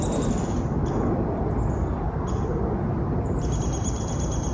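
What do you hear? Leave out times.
Small birds chirping.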